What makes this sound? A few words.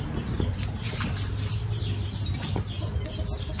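bird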